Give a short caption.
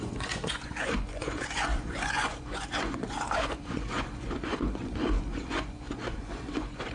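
Refrozen humidifier frost being bitten and chewed: a steady run of irregular, crisp crunches.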